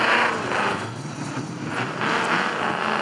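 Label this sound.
car engine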